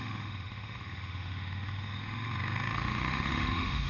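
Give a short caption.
Motorcycle engine heard from on board, running at low speed.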